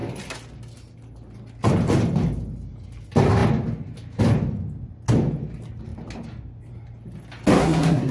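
A scrap clothes dryer's sheet-metal cabinet banging and rattling as it is tipped and shaken to empty loose coins from inside. About six or seven separate knocks come, each followed by a rattling, ringing tail.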